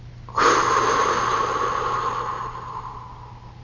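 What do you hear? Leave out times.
Two breath sounds: a short one.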